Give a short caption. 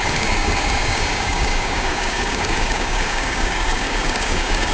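Traxxas X-Maxx RC monster truck's electric brushless motor and drivetrain whining, the pitch rising and falling several times as it speeds up and slows, over a steady rumble and rattle of tyres and chassis on rough grass.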